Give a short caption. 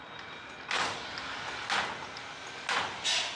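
Cam-driven automatic wire hook forming machine running.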